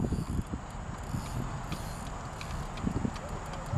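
Fishing reel clicking while a hooked carp is played on the rod, over a low rumble.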